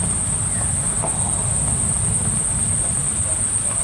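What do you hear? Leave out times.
Insects chorusing: a steady, high-pitched trill that holds without a break.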